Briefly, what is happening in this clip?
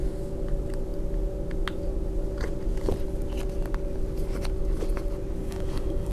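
Light clicks, taps and crinkly rustles of small craft items being handled on a paper-covered work table.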